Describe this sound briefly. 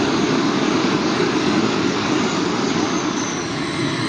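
Small model gas turbine (a B300F of about 320 N thrust) running on the ground with a steady rushing whine.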